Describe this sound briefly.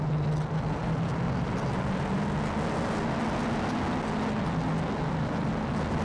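In-car sound of a late model stock car's V8 running at low speed on a pace lap under caution, a steady low drone.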